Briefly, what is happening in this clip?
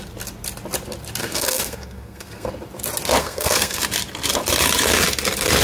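Foil transfer sheet crinkling and masking tape being peeled off a cardboard box.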